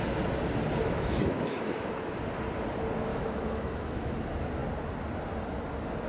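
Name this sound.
jet airliner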